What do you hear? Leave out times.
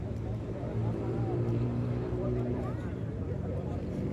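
A motor running steadily at a low, even pitch.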